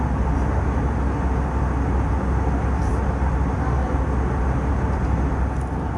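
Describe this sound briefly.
Steady cabin noise inside an Airbus A319 in flight: a constant low drone of the CFM56 engines and airflow over the fuselage, heaviest at the low end.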